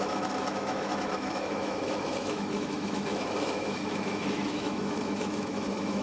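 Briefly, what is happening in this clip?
Small bench drill press running at high speed with a steady motor hum and whine, a centre drill cutting countersunk holes into steel sheet.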